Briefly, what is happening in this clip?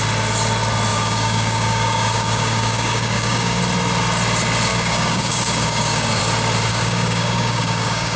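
Massey Ferguson tractor's diesel engine running steadily.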